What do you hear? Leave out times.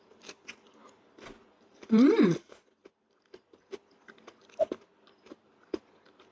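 Close-up mouth sounds of a person eating soft durian flesh: wet chewing and smacking in scattered bursts.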